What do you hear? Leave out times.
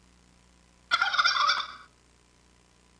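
Wild turkey gobbling, a recording played back from a phone.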